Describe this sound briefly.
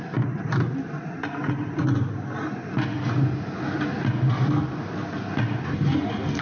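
Irregular clanks and knocks of steel cooking pots against a large haleem cauldron, with scraping, over a steady background din.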